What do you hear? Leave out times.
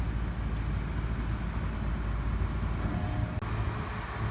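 Diesel engine of a lattice-boom crane running steadily as a deep rumble while it hoists a counterweight block.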